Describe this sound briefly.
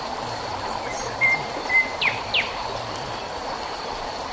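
Steady rush of a shallow river running over stones, under a thin steady high insect trill.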